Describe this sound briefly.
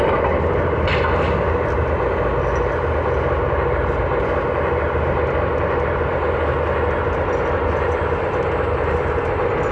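MTH Alco RS-11 O gauge model diesel's Proto-Sound 3 engine sound running steadily from its onboard speaker.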